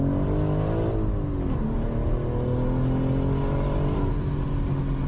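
BMW M4 G82's twin-turbo inline-six accelerating through a full titanium valved cat-back exhaust. The engine note rises, dips just under two seconds in, then climbs again more slowly.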